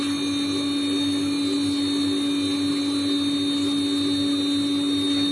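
Super Roaster 3.5 kg drum coffee roaster running empty at preheat, its motor and fan giving a steady hum before the beans are charged.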